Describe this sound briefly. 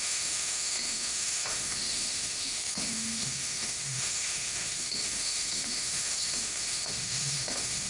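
Aromatics sizzling in oil in a stainless steel wok while a metal spatula stirs, scraping and clicking against the pan.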